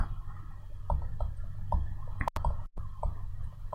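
Stylus tapping and writing on a tablet screen: a string of light, irregular clicks.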